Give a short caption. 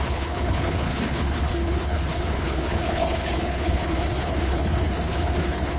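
Amtrak passenger trains at a station.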